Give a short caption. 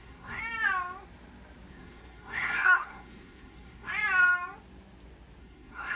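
A domestic cat meowing over and over.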